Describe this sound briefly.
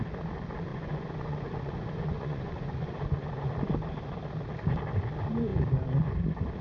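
Muffled underwater noise picked up by a submerged camera.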